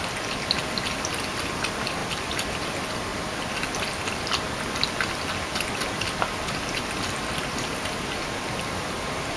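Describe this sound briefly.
Ragdoll cat lapping water from a water-dispenser bowl: a long, faint run of small wet ticks.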